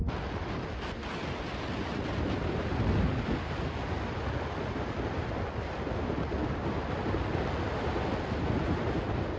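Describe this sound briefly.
Steady wind rush on the microphone of a camera riding on a moving motorbike, mixed with road noise, with no clear engine note.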